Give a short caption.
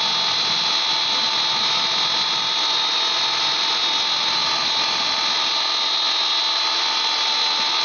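Lavor electric pressure washer running steadily, a constant high whine from its motor and pump while the water jet sprays.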